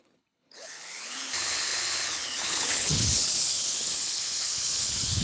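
Cordless drill starting about half a second in, its motor whining as the bit bores into the tyre tread. About two and a half seconds in, air begins hissing loudly and steadily out of the freshly drilled hole as the tyre deflates.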